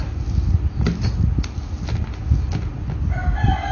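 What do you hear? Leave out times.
A hand squelching and mixing cooked rice and shredded chicken in a steel bowl, with soft wet squishes and small clicks.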